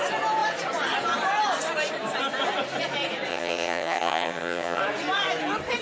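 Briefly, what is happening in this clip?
Crowd chatter: many people talking at once in a large room.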